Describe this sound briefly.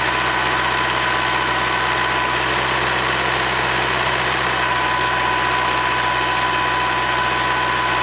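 Kubota B7800 tractor's three-cylinder diesel engine running at a steady speed while the backhoe's hydraulics are worked. A few steady whining tones sit above the engine note.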